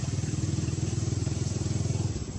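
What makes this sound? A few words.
engine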